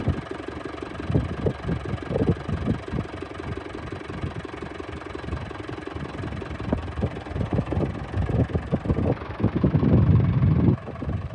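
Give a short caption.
Case David Brown 990 tractor engine running as the tractor is driven slowly. A steady drone is broken by several louder low rumbling bursts.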